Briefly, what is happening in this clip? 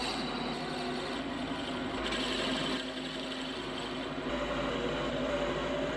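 Lathe spinning a wooden blank as the cutter turns it to shape: a steady machine hum under the scraping hiss of the cut, which changes in tone a few times as the tool moves along the wood.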